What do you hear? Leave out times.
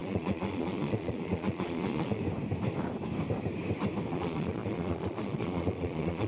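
Express passenger train hauled by a WAP-4 electric locomotive, running through a station without stopping.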